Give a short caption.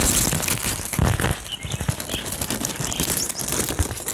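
Guinea pigs eating greens and flowers: irregular crunching, tearing and rustling of leaves and stems, with a few louder crackles.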